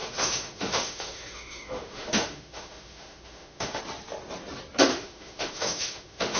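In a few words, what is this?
packing machine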